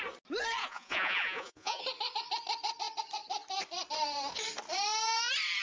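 High-pitched laughter, a fast run of 'ha-ha-ha' laughs from about one and a half seconds in, ending in a rising squeal. It is preceded by three repeated swooping sounds.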